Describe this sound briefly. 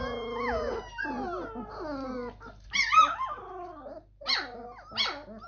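Several three-week-old German Shepherd–Labrador cross puppies whining and yelping: a run of high cries that mostly fall in pitch.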